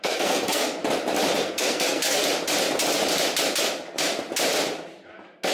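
Many rifles firing together on a firing line: a rapid, uneven, overlapping crackle of shots that thins out near the end to a few single shots.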